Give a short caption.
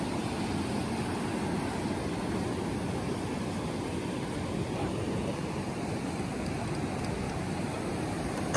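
Fast river rapids rushing steadily.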